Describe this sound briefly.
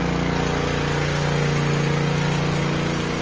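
A few knocks.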